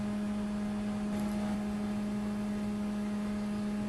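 Steady electrical hum, a low constant tone with fainter overtones above it, with a brief faint rustle about one and a half seconds in.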